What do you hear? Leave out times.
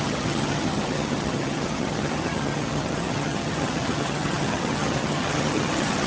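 Ocean surf breaking on a rocky shore: a steady rushing wash of waves, with wind on the microphone adding a low rumble.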